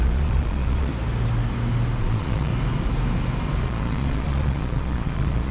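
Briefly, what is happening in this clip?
City street traffic: buses and cars running along the avenue, a steady low engine rumble under the road noise.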